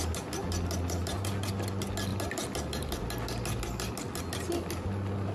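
Raw egg being beaten briskly with chopsticks in a ceramic bowl: a fast, even run of chopstick clicks against the bowl, about six or seven a second, stopping about four and a half seconds in. A steady low hum runs underneath.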